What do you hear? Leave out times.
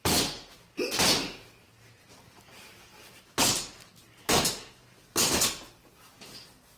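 Boxing gloves hitting a freestanding spring-arm reflex bag: sharp thuds in quick combinations of two or three, about ten in all.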